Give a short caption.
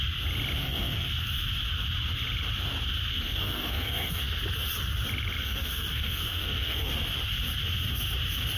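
Steady insect chorus, a continuous high buzz, over a low rumble.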